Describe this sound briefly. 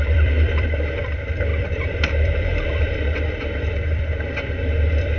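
Open-cockpit sports car driving at speed, its engine running under heavy wind buffeting on the microphone.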